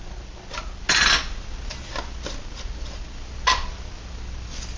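A few light metal clicks and clinks as a titanium backpacking stove and a brass alcohol burner are handled and fitted together on a workbench; the loudest comes about a second in, and one nearly four seconds in rings briefly.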